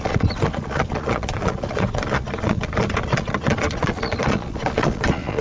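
Irregular small clicks, taps and scrapes of a nut driver with a T20 Torx bit turning out the screws that hold an instrument cluster to a plastic dash.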